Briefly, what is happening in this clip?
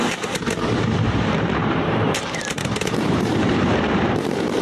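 Fireworks display: a dense, unbroken barrage of launches and bursting shells, many sharp bangs in quick succession.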